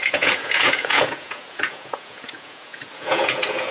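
Plastic toy robot's crocodile-head arm having its jaw opened and closed by hand: a quick run of sharp plastic clicks in the first second and a half, a few more after, then soft handling rustle near the end.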